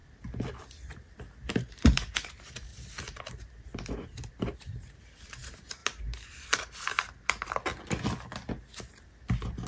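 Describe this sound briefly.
Photocards being slid into clear plastic binder sleeves: the plastic pages crinkle and rustle, with many small taps and clicks of card against plastic.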